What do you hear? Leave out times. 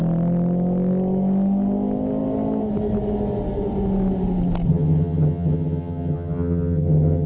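Mountune MR200-tuned Ford Fiesta ST's four-cylinder engine, heard from inside the car, revving hard under acceleration during a hill climb run. Its pitch climbs through each gear and drops back at the gear changes and lifts, several times over.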